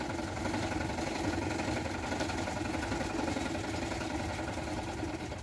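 A faint engine running steadily in a low hum, fading out near the end.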